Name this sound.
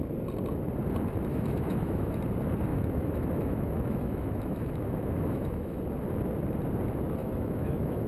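wind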